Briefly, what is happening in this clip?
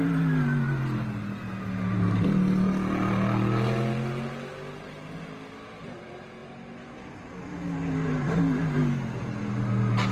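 Race cars passing one after another, four or five in turn, each engine note rising through its gears and falling away as the car goes by.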